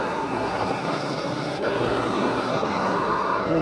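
Radio-controlled model truck running, its drive giving a steady whine over an even background noise. The whine stops near the end.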